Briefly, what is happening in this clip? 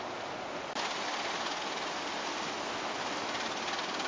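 Tugboat working close alongside a barge: a steady rush of propeller wash churning the water, with the boat's engine running underneath.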